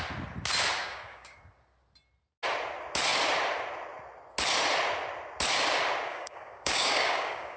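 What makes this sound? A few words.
pistol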